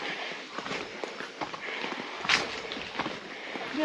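Footsteps going down concrete steps, a run of irregular taps and scuffs with one louder step about two and a half seconds in.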